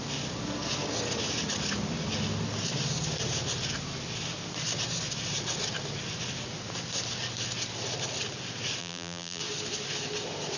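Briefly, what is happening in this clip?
Crochet hook and acrylic yarn rustling as single crochet stitches are worked, short irregular scratchy strokes of yarn pulled through loops.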